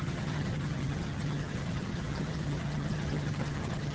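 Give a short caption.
Bell UH-1 Huey helicopter in cruising flight, heard from inside the cabin: its turbine and two-blade main rotor make a loud, steady drone with a low hum.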